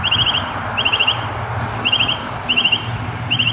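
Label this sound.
bird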